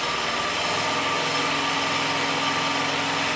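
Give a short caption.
Yanmar 2TNV70 two-cylinder diesel engine in a Bolens 1886 garden tractor, running steadily.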